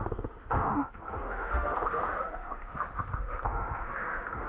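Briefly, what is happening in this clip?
Muffled water noise picked up by a camera held underwater, with gurgling and uneven low rumbling and thumps as the camera is moved through the water.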